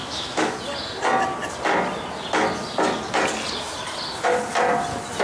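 Ostrich pecking at a metal gate rail: a string of sharp knocks, each with a short metallic ring, about two a second, with a pause of about a second near the middle.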